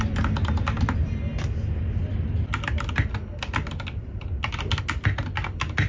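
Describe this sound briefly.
Typing on an Anne Pro 2 60% mechanical keyboard with brown tactile switches: quick runs of key clacks broken by short pauses.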